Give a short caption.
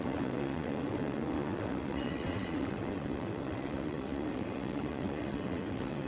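CSX intermodal freight train's cars rolling past: a steady rumble of steel wheels on rail with a clicking rhythm.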